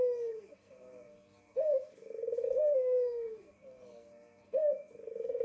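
White Barbary dove (puter putih) cooing, the same call repeating about every three seconds: a short clipped note, a swelling rolling trill, then a long falling coo.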